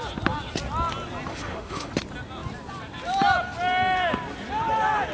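Voices of players and spectators shouting and calling across a soccer field, with two longer drawn-out calls in the second half and a few faint sharp knocks.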